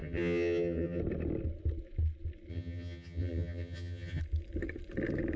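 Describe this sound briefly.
Muffled underwater sound from a camera held below the surface while swimming: a constant low rumble with gurgling, sloshing water.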